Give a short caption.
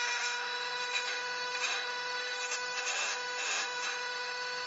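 Hand-held Dremel-type rotary tool with a thin cutting disc spinning up to a steady whine.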